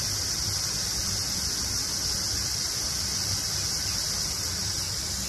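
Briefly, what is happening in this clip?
Lawn sprinkler spraying water over grass, a steady hiss.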